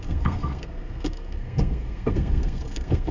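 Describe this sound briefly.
Suzuki Jimny 4x4 being driven along a rough unsurfaced lane: a steady rumble from the vehicle with many short knocks and rattles as it bumps over the ground.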